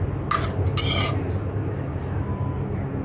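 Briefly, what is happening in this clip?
Steel spoon scraping and clinking against a steel plate while spooning tamarind chutney onto chaat.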